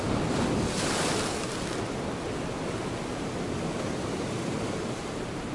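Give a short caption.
Sea waves breaking and washing over flat rock ledges, the surf swelling and easing in level, with wind on the microphone.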